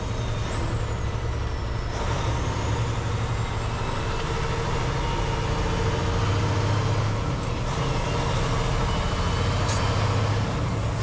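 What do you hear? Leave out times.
Semi truck's diesel engine running under load as the truck pulls away through the gears, heard from inside the cab: a deep, steady rumble that eases off briefly a few times.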